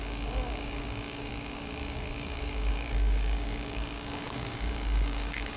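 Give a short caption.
A steady electrical-sounding hum with an uneven low rumble beneath it, broken by a few faint clicks.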